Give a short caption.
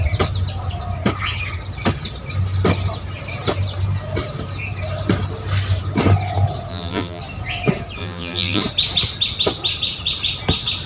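Birds chirping and calling.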